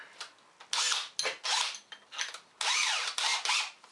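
Cordless drill run in several short trigger bursts, the motor whine rising and falling in pitch as its chuck is closed on a part.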